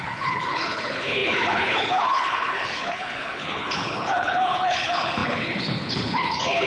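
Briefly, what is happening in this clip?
Basketball being dribbled on a hardwood gym court, with players' shouts and spectators' voices in a large hall.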